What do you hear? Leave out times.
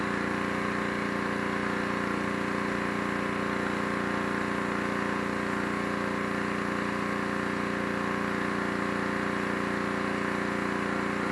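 Pressure washer running steadily while the deck is sprayed, an even, unbroken engine-like hum.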